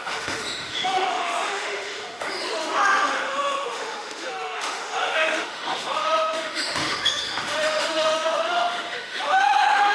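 A basketball bouncing on a hardwood gym floor, echoing in a large hall, with players' voices calling out over it. A louder shout comes near the end.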